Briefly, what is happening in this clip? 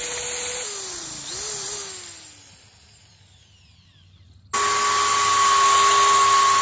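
A drill spinning a wire wheel brush against a weathered redwood post, scouring out rotten wood; its motor speeds up and slows down several times as the trigger is squeezed and eased off.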